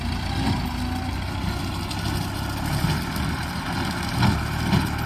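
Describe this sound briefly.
Farm tractor engine running steadily as it pulls a rotary mower through grass.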